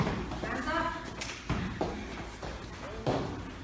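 Scattered thuds of taekwondo sparring: kicks striking padded chest protectors and feet landing on foam mats, about five hits, the loudest a little over three seconds in. A faint voice is heard briefly about a second in.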